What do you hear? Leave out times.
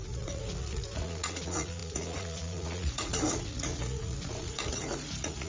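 A metal ladle stirs and scrapes pork belly, potatoes and onions in a black wok as they fry without added oil, with a light sizzle.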